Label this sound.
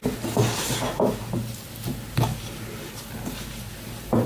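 mixing bowl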